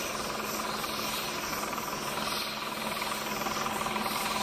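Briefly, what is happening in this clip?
Airbus H125 (AS350 Ecureuil) helicopter, main rotor and single turbine running as it flies and hovers: a steady rotor and engine noise with no sharp events.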